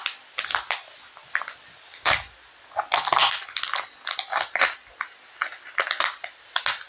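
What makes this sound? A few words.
foil wrapper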